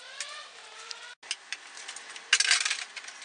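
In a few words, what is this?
scooter reassembly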